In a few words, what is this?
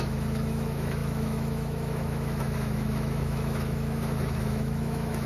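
leaf vacuum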